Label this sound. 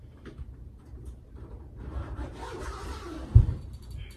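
thump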